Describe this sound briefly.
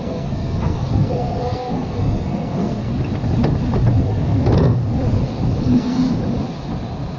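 Caterpillar hydraulic excavator running, its diesel engine and hydraulics working as the bucket shapes a slope.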